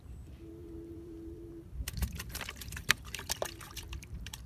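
Water splashing in a plastic bucket as a freshly caught climbing perch is unhooked in it: quick, irregular splashes and drips starting about two seconds in. Before that, a brief steady low hum.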